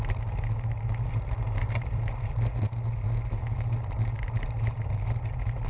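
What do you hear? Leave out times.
Bicycle rolling over pavement, heard through a handlebar-mounted GoPro: a steady low rumble of road vibration and wind, with irregular sharp knocks and rattles as the wheels hit bumps.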